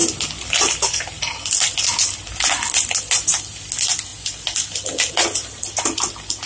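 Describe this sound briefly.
Rice bondas deep-frying in hot oil in an aluminium kadai, the oil crackling and spitting in dense irregular pops, with now and then a metal slotted ladle knocking against the pan as the browned bondas are lifted out.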